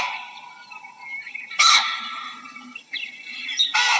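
Baboons calling: three short, loud calls about two seconds apart, with birds chirping in the background.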